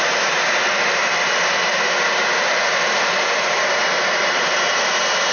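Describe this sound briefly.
Jet engines of an Airbus A330-243, Rolls-Royce Trent 700 turbofans, running steadily: a loud, even jet rush with a faint whine that holds level throughout.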